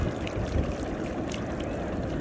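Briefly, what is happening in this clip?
Wind buffeting the microphone with a steady low rumble, over water splashing and dripping from a bamboo-framed lift net being raised out of the river.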